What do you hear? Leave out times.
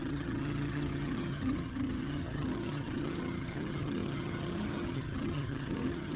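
Dirt bike engine revving hard and unevenly, rising and falling with the throttle, as it works up a hill climb.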